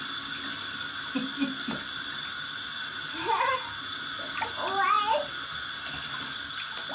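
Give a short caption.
A bathtub spout running steadily, a thin stream pouring into bath water.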